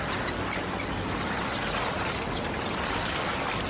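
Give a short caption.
Water trickling and lapping among stones at the shore, steady throughout.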